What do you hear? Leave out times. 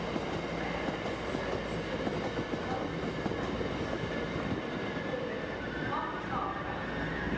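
Long rake of loaded open box wagons on a freight train rolling steadily past, wheels clattering over the rail joints in a continuous rumble.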